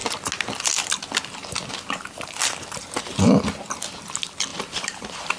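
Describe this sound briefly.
Two people biting into and chewing crisp fried corn tostada shells, a run of sharp crunching cracks.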